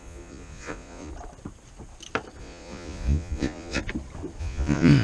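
A few scattered light knocks and taps aboard a small fiberglass boat, over a low rumble of wind and water that swells in the second half.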